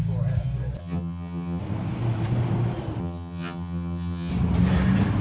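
Street traffic ambience with a car's engine going by, growing louder towards the end.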